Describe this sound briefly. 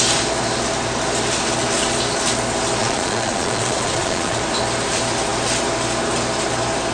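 Steady hiss of tofu frying in oil in a wok on a gas range, over the constant hum of a commercial kitchen's exhaust hood, with a few light clicks.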